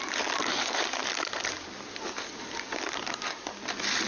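Plastic packet of brown sugar crinkling as a hand and spoon dig into it for a spoonful. The faint, irregular rustling comes thickest in the first second and a half and returns briefly twice near the end.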